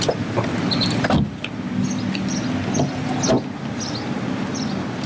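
Car engine idling steadily, with scattered light clicks and one heavy thump about one and a half seconds in.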